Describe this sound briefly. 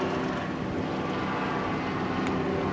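An engine running steadily: a constant low hum with a steady drone.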